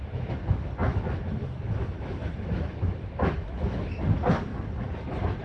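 Passenger train running, heard from inside the carriage: a steady low rumble of wheels on rail with several sharp clacks as the wheels cross rail joints, the loudest two near the middle.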